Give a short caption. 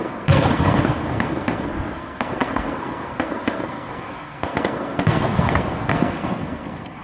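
Aerial fireworks shells bursting.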